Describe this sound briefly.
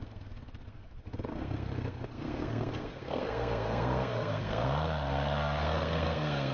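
Dirt bike engine revved hard in repeated rising and falling bursts.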